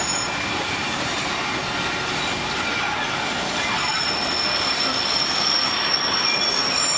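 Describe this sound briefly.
Narrow-gauge sugar-cane railway train running, heard from an open-air passenger car: a steady rumble and rattle of wheels on the track.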